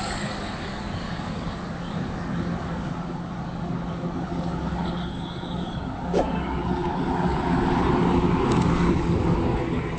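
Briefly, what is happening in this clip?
Highway traffic going by close at hand: loaded trucks and cars drive past with a steady engine drone and tyre noise.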